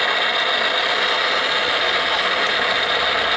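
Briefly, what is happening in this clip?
Radio-controlled model trucks' electric motors and gearboxes whirring steadily.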